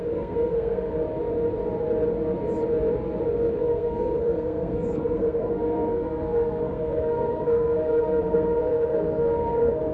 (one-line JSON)
{"title": "Cetatuia Park, Klausenburg, Rumänien - Cluj, Fortress Hill project, water fountain sculptures", "date": "2014-05-27 10:15:00", "description": "At the temporary sound park exhibition with installation works of students as part of the Fortress Hill project. Here the sound of the water fountain sculpture realized by Raul Tripon and Cipi Muntean in the second tube of the sculpture.\nSoundmap Fortress Hill//: Cetatuia - topographic field recordings, sound art installations and social ambiences", "latitude": "46.77", "longitude": "23.58", "altitude": "372", "timezone": "Europe/Bucharest"}